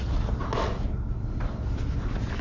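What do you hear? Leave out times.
Plastic Xbox 360 game cases being handled and opened: a few scattered light clicks and knocks.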